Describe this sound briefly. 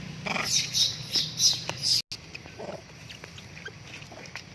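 Long-tailed macaques calling.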